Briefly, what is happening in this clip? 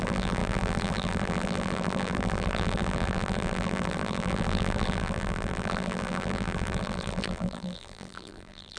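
Car engine idling with a steady hum and a low pulsing underneath, heard around the car's cabin.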